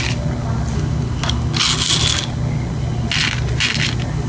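Small flatback rhinestones scooped and pushed around with a long acrylic nail tip, giving about five short, light rattles of tiny crystals against the plastic box and each other, over a faint low hum.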